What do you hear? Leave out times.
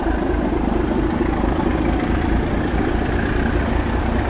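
Diesel engine of a Czechoslovak class 749/751 mainline diesel locomotive running with a heavy low rumble, growing slowly louder as it approaches.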